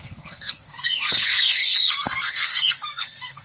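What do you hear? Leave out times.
White-bellied caiques (green-thighed nominate form) calling: scattered short high calls.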